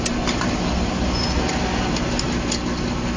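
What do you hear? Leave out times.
Steady low electrical hum from the powered-up amplifier under repair, the humming the technician ties to the DC fault he is tracing. A few light clicks sound over it.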